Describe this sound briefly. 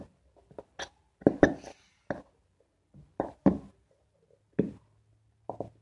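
A squeeze bottle of Elmer's school glue squeezed upside down, sputtering and squelching in short irregular bursts as glue and air are forced out of the nozzle.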